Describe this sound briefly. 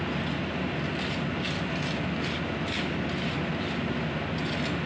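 A table knife scraping sauce across slices of toasted bread on a plastic cutting board.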